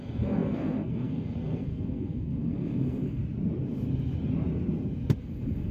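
Pressure-washer water spray at a hand car wash, a steady low rumble heard muffled from inside a car's cabin, with one sharp click about five seconds in.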